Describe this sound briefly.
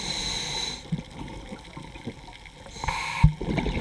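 A scuba diver breathing through a regulator underwater.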